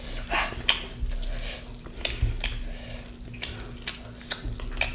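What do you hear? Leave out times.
Close-miked eating sounds: a person chewing food, with a run of irregular mouth clicks and smacks over a faint steady hum.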